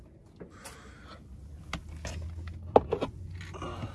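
Small clicks and scrapes of a dog's food bowl and kibble being handled, with one sharp click about three seconds in, over a low steady hum.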